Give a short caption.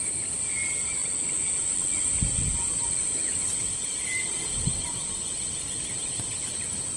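Steady, high-pitched drone of insects.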